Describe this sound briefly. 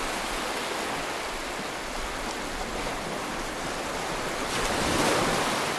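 Gentle sea waves washing against a rocky shore.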